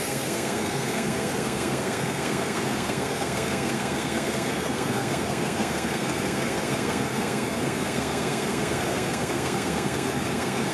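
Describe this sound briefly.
Diesel locomotive engine running steadily at low revs, an even drone with no build-up in loudness.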